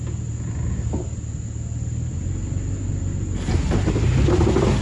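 Toyota 4Runner crawling over a rock ledge: the engine runs low and steady, then the sound grows louder with tyres working over rock about three and a half seconds in, and a sharp knock comes just before the end.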